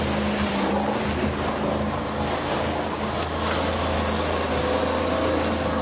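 Ford F-250 diesel pickup's engine running hard at steady revs while the truck ploughs through pond water, with water splashing and wind on the microphone. The engine sound drops off sharply near the end.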